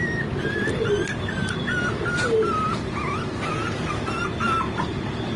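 Pomeranian puppy whimpering: a run of short, high whines, about three a second, that stop near the end.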